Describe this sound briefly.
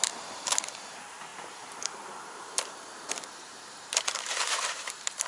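Jiffy Pop foil pan shaken over a camp stove: long stretches of rattling, scraping hiss with the oil sizzling, and scattered sharp clicks as the first few old kernels begin to pop.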